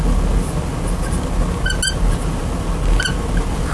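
Marker squeaking on a glass lightboard while an equation is written: two quick, high squeaks about two seconds in and a third a little over a second later, over faint room hum.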